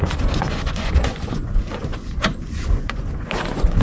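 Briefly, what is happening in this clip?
Hand-cranked boom roller-reefing gear being wound to unroll a reefed mainsail from the boom: irregular metallic clicks and knocks.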